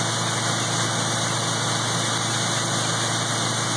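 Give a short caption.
International tractor running steadily, driving a PTO grinder-mixer grinding feed: one even, unbroken mechanical drone.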